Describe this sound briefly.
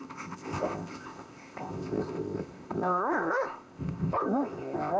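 Dogs (a husky and German shepherds) play-fighting, growling steadily with wavering, rising and falling play yowls.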